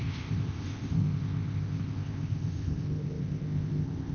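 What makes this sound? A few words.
rumble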